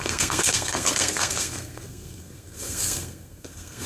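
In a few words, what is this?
packaging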